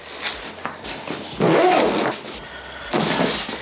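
Zipper on a Dyneema GORUCK GR1 backpack being pulled closed, in two short rasping runs: the longer, louder one about one and a half seconds in, a shorter one about three seconds in.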